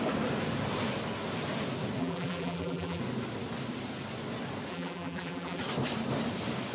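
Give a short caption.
Gale-force wind and breaking seas heard from inside a sailing yacht's enclosed pilothouse in 30–50 knot conditions.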